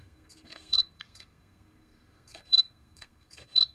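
Fujifilm X-Pro1 with an XF 35mm f/1.4 lens autofocusing: faint clicks of the lens focus motor, and a short high beep three times (about a second in, near three seconds and near the end) as focus locks.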